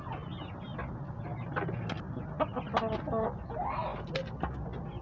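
Silkie chickens clucking, with a louder run of calls about halfway through.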